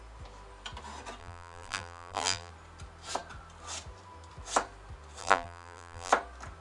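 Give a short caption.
Kitchen knife cutting peeled winter melon into chunks on a cutting board.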